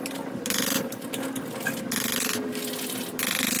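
The plastic end of a spray bottle grinding baked powder blush through a small powder grinder: three short rasping, finely clicking strokes about a second and a half apart.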